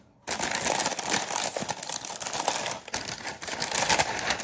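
A chip bag being handled close to the microphone, crinkling loudly. The crinkling starts about half a second in and continues.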